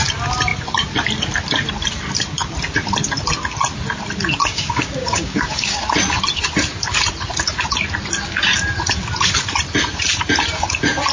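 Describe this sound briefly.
Chickens clucking faintly, with many small clicks and ticks.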